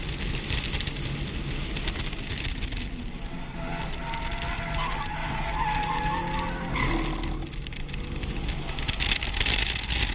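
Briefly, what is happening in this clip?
2024 Audi RS3's turbocharged 2.5-litre five-cylinder engine heard from inside the cabin under hard acceleration, its pitch climbing as the car reaches about 134 mph, over heavy wind and road noise.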